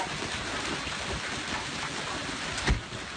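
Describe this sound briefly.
Hailstones and heavy rain pelting down, a dense, steady clatter of many small impacts.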